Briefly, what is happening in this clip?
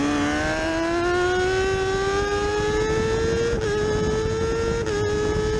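Kawasaki ZX-10R inline-four racing engine heard onboard on track. Its pitch climbs, holds and sags through the corners in a low gear.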